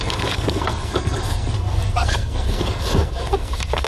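Camera microphone being handled against clothing: rustling fabric and scattered small knocks and clicks over a steady low rumble.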